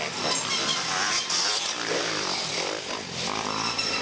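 Off-road dirt bike engines revving up and down as riders go along the trail, their pitch rising and falling.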